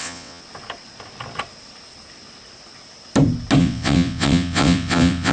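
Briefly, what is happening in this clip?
Hammer nailing down wooden floor planks.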